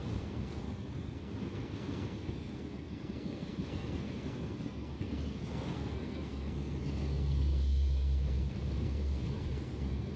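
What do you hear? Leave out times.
Autorack freight cars rolling past close by, steady and loud: steel wheels running on the rails, with repeated clicks as the wheels cross rail joints.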